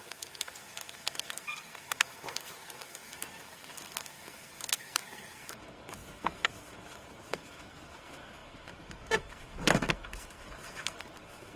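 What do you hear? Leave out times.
Light clicks and taps of a screwdriver turning Torx T20 screws and of plastic dashboard trim being handled.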